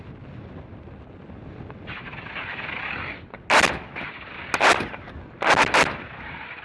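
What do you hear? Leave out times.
CBU-105 cluster bomb submunitions detonating over a group of target tanks.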